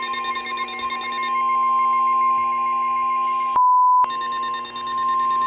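NOAA Weather Radio warning alarm tone, a loud steady tone of about a thousand hertz blaring from several weather-alert radios at once, with buzzy overtones and a pulsing beep layered in. About three and a half seconds in it narrows for half a second to one clean, louder tone, then carries on. The tone heralds a warning broadcast, here a severe thunderstorm warning.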